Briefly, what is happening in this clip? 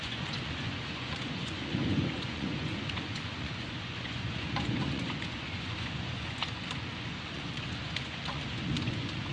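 Steady rain falling.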